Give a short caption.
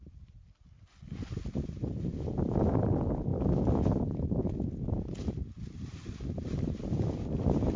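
Rustling and crinkling of a foil rescue blanket being handled close to the microphone, in dense, irregular bursts. After a cut, quieter rustling continues with brief indistinct voices.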